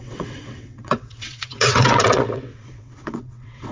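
Clicks and taps of a hand screwdriver and plastic cab trim being worked loose by hand, with a short, loud rattling clatter about two seconds in.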